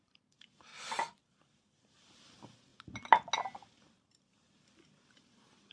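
Tableware clinking as chopsticks knock against dishes and glass, with a few sharp clicks. About three seconds in comes a cluster of louder clinks, one with a short ringing tone, and a brief scraping noise comes before it.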